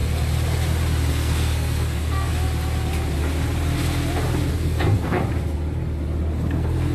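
Kato crawler excavator's diesel engine running steadily with a low drone, with a short crunching crackle about four and a half seconds in.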